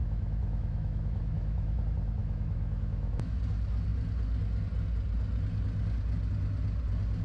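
Harley-Davidson CVO Road Glide's Milwaukee-Eight 121 V-twin idling steadily.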